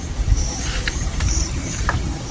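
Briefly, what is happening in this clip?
A cricket chirping.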